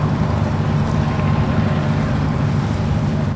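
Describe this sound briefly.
A ship's engine running as the vessel passes close by.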